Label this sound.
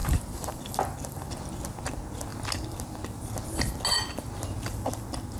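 chewing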